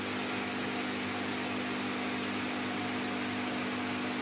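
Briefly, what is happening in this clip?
Steady electric hum with a constant hiss, typical of an aquarium air pump running to drive a sponge filter.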